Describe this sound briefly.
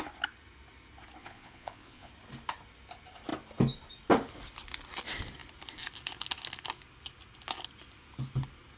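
Hands opening a sealed trading-card box and pack: wrapping crinkling and tearing, with scattered light clicks and a few sharper knocks as cardboard and cards are handled.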